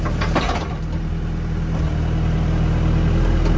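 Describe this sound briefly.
Yanmar ViO80 excavator's diesel engine running at idle.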